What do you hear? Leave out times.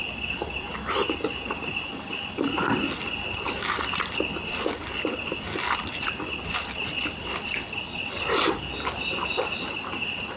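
Close-up eating sounds as rice is eaten by hand: irregular wet chewing and smacking clicks. Under them, crickets chirp in a steady high drone.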